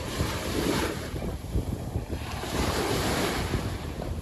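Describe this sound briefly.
Small waves washing up on a sandy beach, swelling and falling back, with some wind on the microphone.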